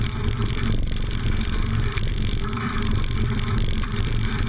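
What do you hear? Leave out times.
Steady loud rumble and rattle of a bicycle rolling over cobblestones, carried straight into a camera mounted on the bike's front.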